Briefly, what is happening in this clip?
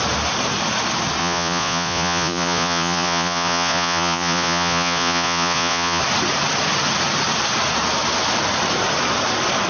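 H0-scale model trains running on the layout's track: a steady, even rolling noise with no changes.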